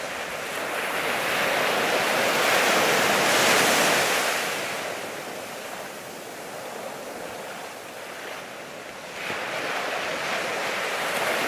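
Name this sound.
waves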